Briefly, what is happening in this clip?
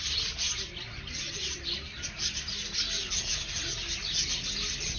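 A flock of budgerigars chattering continuously: a dense mass of rapid, overlapping chirps and warbles.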